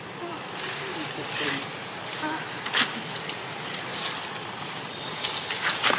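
Young macaques scuffling, with a few faint short squeaks early on and crackling rustles of leaves and twigs, densest near the end. A steady high insect buzz runs underneath at first.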